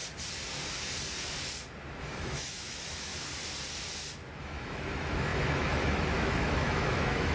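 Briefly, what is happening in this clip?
Paint spray gun hissing in short spells as the trigger is pulled and released, spraying a coat of paint.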